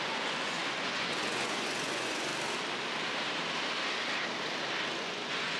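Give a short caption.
Rental go-kart engines running on an indoor track, a loud, steady, dense din in the hall.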